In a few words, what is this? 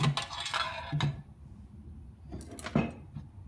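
drill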